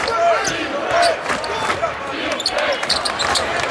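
Basketball dribbled on a hardwood court, with short sneaker squeaks from players cutting, over the murmur of an arena crowd.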